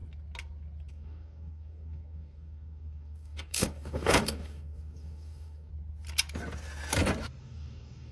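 Ratchet and socket extension on the oil filter housing bolts: a few light clicks, then loud metallic clanks and scrapes as the bolts are snugged by feel, over a steady low hum.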